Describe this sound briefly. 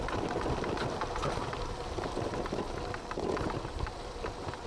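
Bicycle riding over a rough gravel track: tyres crunching on loose stones and the bike rattling, with many irregular knocks and clatters.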